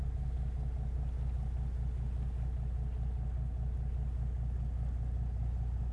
Farne Islands ... - Grey Seal Cruise ...
Grey seal cruise ... approaching Staple Island ... commentary about guillemots and grey seals ... background noise ... lavalier mics clipped to baseball cap ...
UK